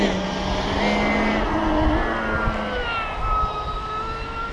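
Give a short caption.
Pro Boat Impulse 32 RC speedboat's brushless motor running hard on 8S with a three-blade prop.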